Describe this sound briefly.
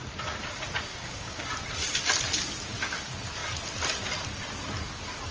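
Small open wood fire crackling and popping irregularly.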